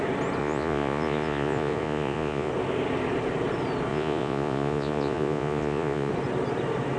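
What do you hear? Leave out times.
Five GE diesel locomotives (two ES44 'GEVO' units and three Dash 9s) working hard to haul a heavy double-stack freight train uphill, heard from a distance as a steady, deep engine drone.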